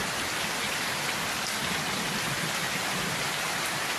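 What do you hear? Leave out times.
Heavy rain pouring steadily, with low rolling rumbles of thunder underneath.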